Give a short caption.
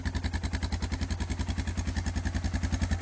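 2015 Suzuki DR650's 644 cc single-cylinder four-stroke engine idling steadily, just fired up on a cold start.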